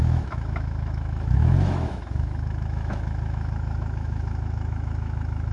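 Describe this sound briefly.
Hyundai Terracan SUV's engine running at low speed off-road, with five short revs as it crawls over rough ground.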